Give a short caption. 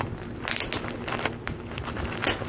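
Bubble wrap being pulled apart by hand, crinkling in irregular bursts.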